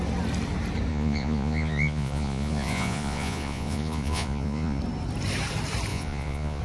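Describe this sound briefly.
Outdoor shoreline ambience: a steady low rumble of wind and bay water.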